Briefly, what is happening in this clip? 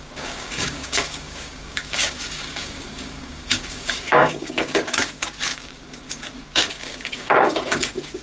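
Plastic file handles being picked up and set down on a wooden workbench: irregular clicks and knocks, a few of them louder.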